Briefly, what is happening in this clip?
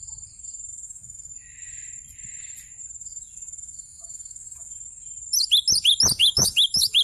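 Cinereous tit (gelatik batu) singing.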